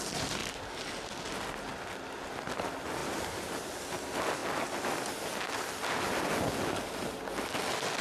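Clothes iron sliding back and forth over heavy drape fabric on a padded table, a steady swishing rub with a few louder strokes.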